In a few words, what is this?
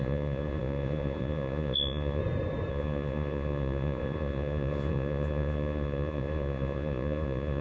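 hum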